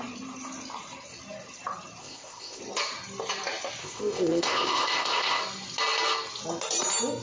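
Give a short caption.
A metal spoon scraping and clinking in a cooking pan as food is stirred.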